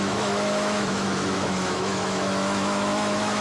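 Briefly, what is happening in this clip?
Onboard sound of a BRL Light race car's engine running hard, heard from inside the cockpit. Its pitch climbs and drops back again and again with the revs.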